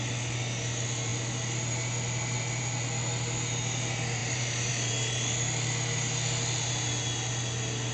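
S107G mini RC helicopter flying, its small electric motors and coaxial rotors making a thin high whine whose pitch wavers and swells slightly midway as the throttle changes. A steady low hum runs underneath.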